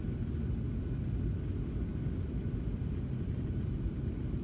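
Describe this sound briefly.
Jet airliner cabin noise heard from a window seat: the turbofan engines and rushing air make a steady low rumble, with a faint steady whine above it.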